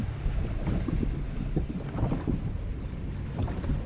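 Wind buffeting the microphone over choppy lake water, with small waves slapping against a boat hull.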